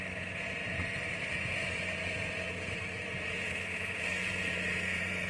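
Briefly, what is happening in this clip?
Rice combine harvester running steadily as it cuts standing rice, its engine giving an even, unchanging hum.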